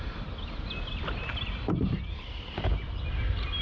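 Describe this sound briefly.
Outdoor riverside ambience: a steady low rumble of wind on the microphone, with small birds chirping again and again. A few sharp knocks and clicks of handling in the boat stand out.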